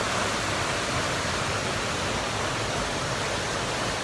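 Small waterfall pouring over rocks into a stream pool: a steady rush of water.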